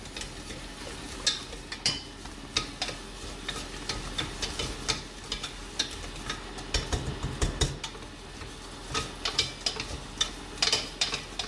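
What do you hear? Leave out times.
Silicone-coated whisk beating thick choux pastry dough in a stainless steel saucepan: a quick, uneven run of taps and scrapes against the pan as the flour is cooked out of the paste.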